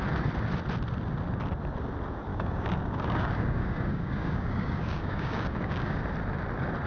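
Wind buffeting a camera microphone, a steady, loud rumbling rush that never lets up.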